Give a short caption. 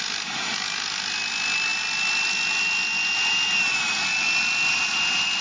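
Henry vacuum cleaner's brushed motor run bare on mains power.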